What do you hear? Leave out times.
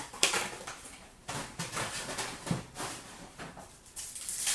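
Hockey card packs being opened by hand: pack wrappers torn and crinkled.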